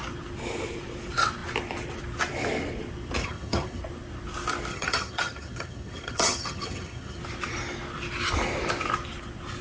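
Small clicks and light plastic handling noise as hardware posts and rubber spacers are fitted by hand into the back of a Kydex holster, with one sharper click about six seconds in.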